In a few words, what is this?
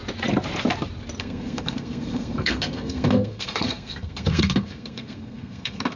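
running water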